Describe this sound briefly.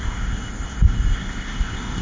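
A jet ski's engine running slowly as it comes closer, under low wind rumble on the microphone with a few soft knocks.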